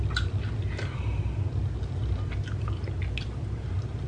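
A person chewing a small bite of butter-seared giant scallop, with soft wet mouth clicks scattered throughout, over a steady low hum.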